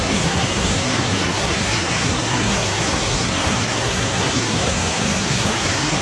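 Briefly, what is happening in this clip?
Rushing mountain stream pouring over rocks: a steady, loud rush of water.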